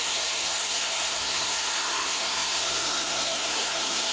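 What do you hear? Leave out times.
Ego 56-volt 16-inch brushless battery chainsaw cutting through a small tree trunk.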